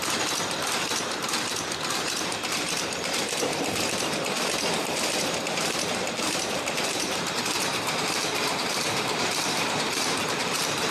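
Safety-pin making machines running with a fast, steady metallic clatter of many rapid strokes.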